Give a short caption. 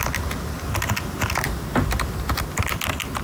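Calculator keys being pressed as numbers are entered: irregular clicky taps, some in quick runs of three or four.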